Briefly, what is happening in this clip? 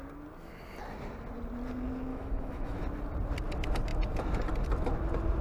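Electric bike's rear hub motor accelerating hard from a standstill under full power, its whine rising steadily in pitch, with wind rumble on the microphone building as speed climbs.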